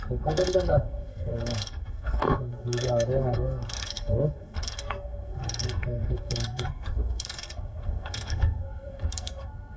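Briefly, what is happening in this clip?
Hand ratchet wrench being worked back and forth to tighten a nut on a suspension arm.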